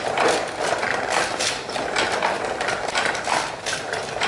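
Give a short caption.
Recycled-wood automaton mechanism running: its wooden slats and moving parts click and clatter continuously in a rapid, irregular patter.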